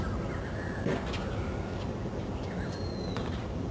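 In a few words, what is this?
tennis racket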